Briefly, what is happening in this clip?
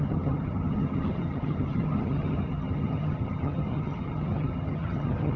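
Steady running noise inside a coach of the Joglosemarkerto passenger train moving at speed: an even rumble of wheels on the rails.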